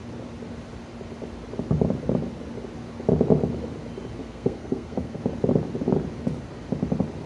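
Distant fireworks going off: muffled low booms and thuds that come in quick runs of several at a time, with short gaps between the runs.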